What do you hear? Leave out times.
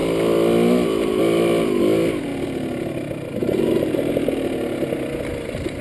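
Yamaha dirt bike engine running under the rider on a trail, revving up and down with the throttle.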